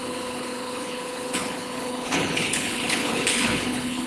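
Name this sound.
injection moulding machine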